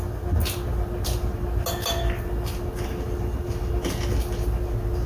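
A few light taps and clicks of a plastic additive bottle, its cap and glass beakers being handled on a table, one with a short glassy ring about one and a half seconds in, over a steady low hum.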